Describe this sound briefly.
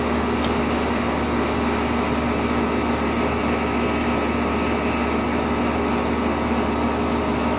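Steady machine hum with a few constant tones.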